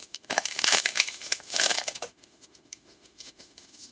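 Foil Pokémon TCG booster pack wrapper tearing and crinkling in quick rustly bursts as it is pulled open, for about the first two seconds; after that near quiet with a faint steady hum.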